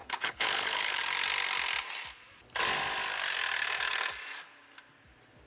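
Cordless brushless impact wrench hammering on exhaust bolts under the car, loosening them. A few short trigger blips, then two long runs of hammering with a short pause between.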